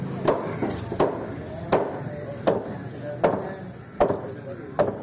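A heavy knife chopping through a large fish onto a wooden block: seven hard, evenly spaced strokes, a little more than one a second.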